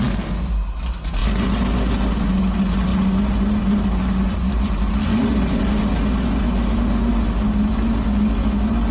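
Junkyard 5.3-litre LS V8 running loud through open 8-into-1 headers with no mufflers. It dips briefly about half a second in, then holds a steady, gnarly-sounding idle. It is smoking and, the builders think, getting way too much fuel.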